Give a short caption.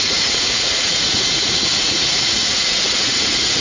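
Metal lathe running with a steady, loud mechanical hiss.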